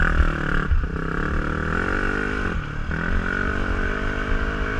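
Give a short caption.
KTM 250 SXF four-stroke single-cylinder dirt bike engine under way.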